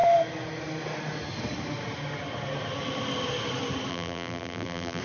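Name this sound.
train horn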